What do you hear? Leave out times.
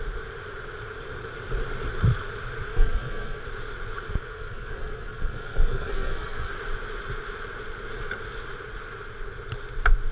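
Steady rush of whitewater through a river rapid, heard from a kayak's bow camera, with scattered low thumps of water and wind buffeting the microphone.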